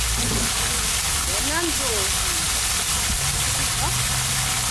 Bergisch Gladbach, Konrad-Adenauer-Platz, Brunnen
Brunnen, Geplätscher, Bergisch Gladbach, Konrad-Adenauer-Platz